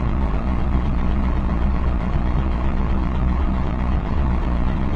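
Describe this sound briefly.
Engine of a mobile boat crane running steadily with a low hum while the crane hoists a small boat out of the water, with a few light knocks.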